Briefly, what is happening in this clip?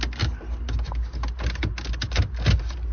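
Irregular sharp clicks and rattles of hard plastic dashboard trim as fingers pry and work at a stubborn plastic retaining clip on a BMW F32 centre-dash trim panel.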